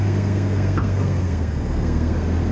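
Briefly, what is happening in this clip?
Tractor engine running steadily while it pushes snow with a front-mounted containment plow.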